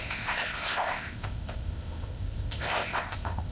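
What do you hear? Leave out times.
Sawfish wooden robot kit's small electric motors whirring in short bursts, about six of them, as it is driven in starts and stops across a laminate floor.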